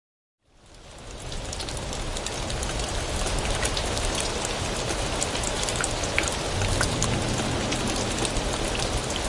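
Steady rain falling, with scattered drops ticking on surfaces; it fades in from silence about a second in.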